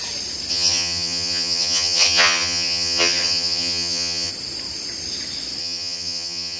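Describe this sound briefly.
Steady, high-pitched chorus of insects in grassland.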